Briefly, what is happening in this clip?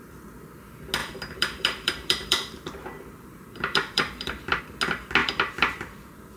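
Metal chopsticks and a wooden spoon clinking against a small glass bowl while stirring a thick honey-and-oil dressing.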